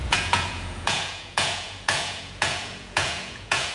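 Hammer blows on the front suspension of a BMW E36, knocking the lower control arm's ball joint loose from the steering knuckle. Eight metallic strikes, about two a second, each ringing out before the next; the first two come close together.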